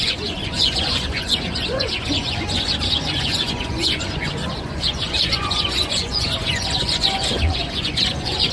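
Eurasian tree sparrows chirping: a steady chatter of many short, high chirps.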